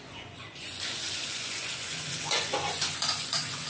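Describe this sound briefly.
Tap water running into a steel bowl in a steel sink while hands rub and swish raw jackfruit pieces to wash them.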